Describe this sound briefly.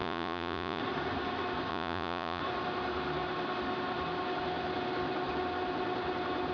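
Halm Super Jet two-colour envelope offset press running at speed, feeding and printing envelopes continuously.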